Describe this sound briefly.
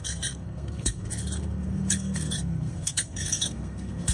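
A knife striking sugarcane stalks again and again as they are peeled and chopped into pieces.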